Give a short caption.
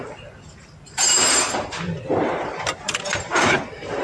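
Plastic steering-column parts and the clock spring of a car being handled by hand: irregular rustling, knocks and a few sharp clicks.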